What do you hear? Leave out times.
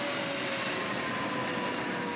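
Boeing 777-300ER's twin GE90 turbofan engines on landing approach, passing low overhead.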